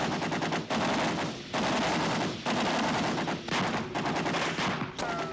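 Automatic gunfire: a run of long machine-gun bursts, each about a second long, with short breaks between them.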